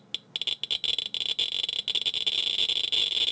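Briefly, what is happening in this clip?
Inspector EXP Geiger counter with a pancake probe, clicking on each detected count: a few scattered background clicks.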